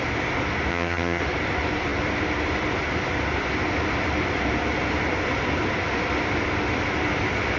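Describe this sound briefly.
Long subway-station escalator running underneath the rider, a steady mechanical rumble with a faint constant hum.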